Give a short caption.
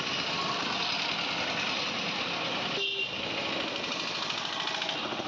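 Busy road traffic: motorcycle, scooter and auto-rickshaw engines running and passing close by.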